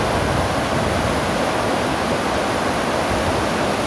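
A steady, even rushing noise with no distinct events, holding a constant level throughout.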